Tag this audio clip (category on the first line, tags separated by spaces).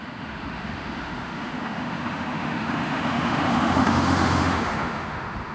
Sound effects > Vehicles
moderate-speed car studded-tires wet-road asphalt-road